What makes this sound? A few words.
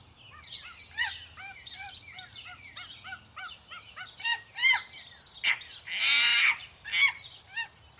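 birds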